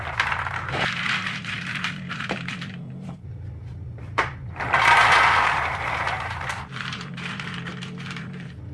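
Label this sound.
peanuts on tray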